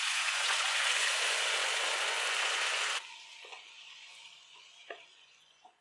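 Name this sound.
frying pan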